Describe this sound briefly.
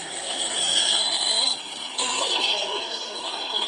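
Accurascale OO-gauge Class 37 model locomotive's factory-fitted DCC sound decoder playing its diesel engine sound through the model's small onboard speaker, with the wagons' wheels clattering on the track.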